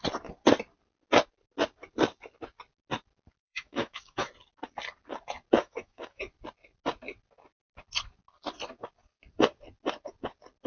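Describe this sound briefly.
Close-miked chewing of crisp raw cucumber.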